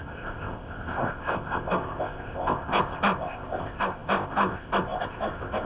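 Ducks quacking in a string of short, rapid calls, starting about a second in.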